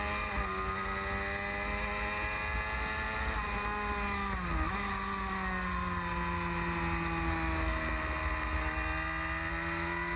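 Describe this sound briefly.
1999 Yamaha R6's inline-four engine heard from onboard at high revs. Its note climbs and falls with the throttle through corners and straights, and dips sharply and briefly at gear changes several times. Heavy wind rumbles on the microphone.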